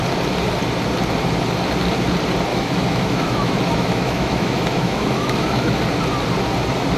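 Steady rain during a thunderstorm, with a siren wailing faintly in the background, rising and falling in pitch from about halfway through.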